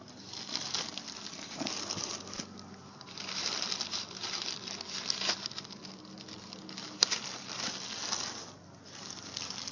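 Plastic bag crinkling and rustling in irregular bursts as it is pulled off a pumpkin. A single sharp click comes about seven seconds in.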